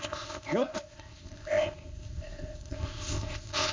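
A short spoken command about a second in. After it come faint footsteps and rustling on dry leaves and dirt.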